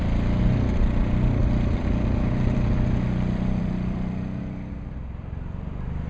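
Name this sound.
vehicle engine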